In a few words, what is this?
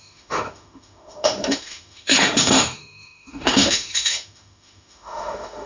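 knife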